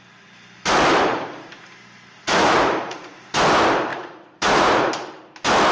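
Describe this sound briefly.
Ruger SR9 9mm pistol firing eleven shots, each ringing on in the echo of an indoor concrete range.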